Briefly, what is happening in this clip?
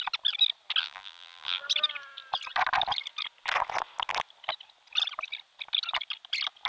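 Fast-forwarded workshop audio: sped-up voices come out as quick, high chirps, mixed with scattered sharp knocks.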